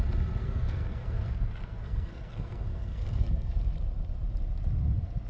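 Wind buffeting the microphone of a camera on a moving vehicle, with low road and engine rumble underneath; the level dips briefly partway through.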